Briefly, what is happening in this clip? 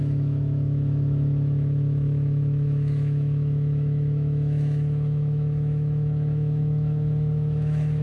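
Fiat Premio's turbocharged 1.5 four-cylinder engine heard from inside the cabin, running steadily under way at a constant pitch.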